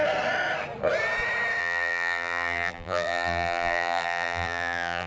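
Domestic pig, trussed for slaughter, squealing: three long, high screams of about two seconds each, with a short break for breath between them.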